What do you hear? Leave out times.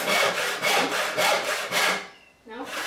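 Handsaw cutting white oak in quick back-and-forth strokes, in three short stretches.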